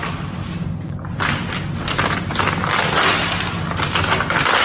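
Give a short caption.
A sheet of notepaper being handled and crumpled.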